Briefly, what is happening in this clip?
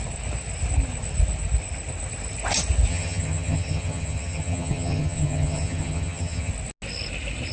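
Outdoor ambience: a steady high-pitched drone of insects with a faint, regularly pulsing chirp, and a few isolated clicks.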